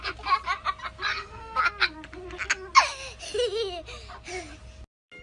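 Quick repeated bursts of laughter, then higher sliding, wavering cries, over a faint steady hum; the sound cuts off suddenly about four and a half seconds in.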